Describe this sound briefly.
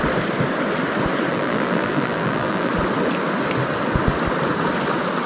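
Steady rush of a small rocky mountain stream running over riffles and rocks.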